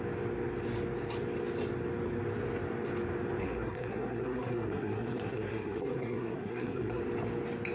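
Person eating noodles with chopsticks: soft chewing and wet mouth sounds, with scattered small clicks, over a steady low hum.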